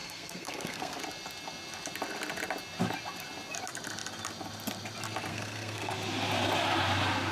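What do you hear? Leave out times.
Precision screwdriver working the tiny screws out of a phone's metal midframe: a run of light, irregular clicks and small scrapes.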